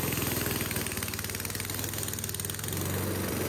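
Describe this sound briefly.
A few clicks and knocks.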